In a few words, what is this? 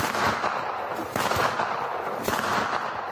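gunfire-like noise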